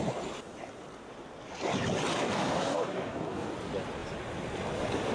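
Shallow sea surf washing and foaming around a wader's legs, with a louder wash about one and a half seconds in that lasts about a second.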